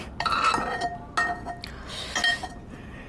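Metal spoon clinking and scraping against a bowl of porridge: several separate clinks, each with a short ring, the loudest a little before two and a half seconds in.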